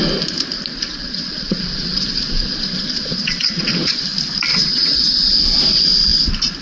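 Underwater ambience on a rebreather wreck dive, heard through a camera housing. Scattered sharp clicks and crackles sit over a steady high-pitched hum, with a faint low rumble.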